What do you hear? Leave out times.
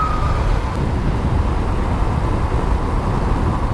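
Motorcycle riding downhill, its engine running with a steady low rumble under wind noise on the mounted microphone.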